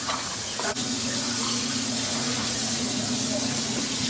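Water running steadily from a kitchen tap into a sink, a continuous rushing hiss that gets a little louder about a second in, with a low steady hum beneath it.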